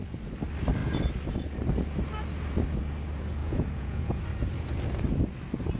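Wind buffeting the microphone in irregular gusts over a steady low rumble of road traffic, as recorded from a moving vehicle.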